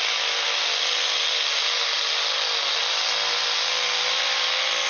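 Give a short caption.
Turbocharged diesel pickup trucks at full throttle pulling a weight-transfer sled, the engine running hard under a loud high turbo whine. The engine note steps down and back up several times during the pull.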